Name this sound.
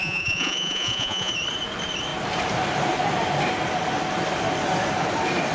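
spinning machine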